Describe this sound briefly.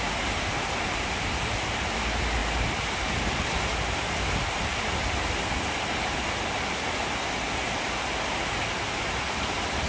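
Steady rain falling: an even, unbroken hiss.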